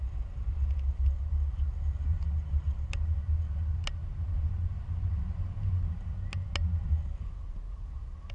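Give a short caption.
Wind from the airflow of paraglider flight buffeting the camera microphone: a steady low rumble.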